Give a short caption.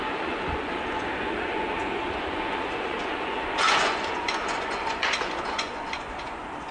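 Unseen train running on the line, a steady rumble that slowly fades.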